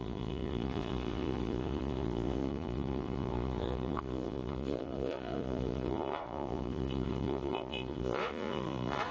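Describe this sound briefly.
Motorcycle engines.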